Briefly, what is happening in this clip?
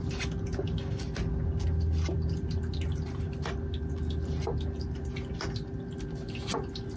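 Round cardstock fortune cards being flipped over and set down on a cloth-covered table.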